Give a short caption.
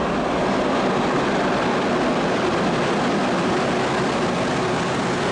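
An EH500 electric locomotive hauling a long container freight train past at speed.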